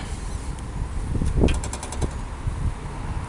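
Light clicks of a flat-tappet lifter being handled and drawn from its bore in an opened Honda GX140 crankcase: a quick run of small ticks a little under one and a half seconds in, over a low steady rumble.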